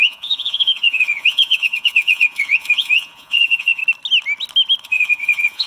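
Antique Bontems singing bird box playing its mechanical birdsong: a quick run of chirps, trills and swooping whistles. Its late-1800s movement has been fully serviced.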